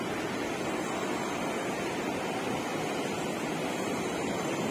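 Steady rushing of river water: an even hiss with no separate splashes or other events.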